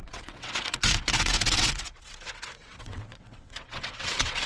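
Dark 5% window tint film crackling and crinkling as it is peeled off a truck topper's window glass by hand, in uneven spurts of crisp noise.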